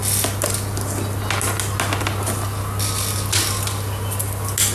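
Plastic felt-tip marker pens being handled and set down on a table: a string of sharp, irregular clicks and light clatter, the loudest two near the end.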